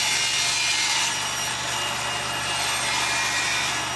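Cabinet table saw running steadily with a constant motor hum while its blade crosscuts a walnut board on a sled; the cut is loudest in the first second or so, then the saw runs on.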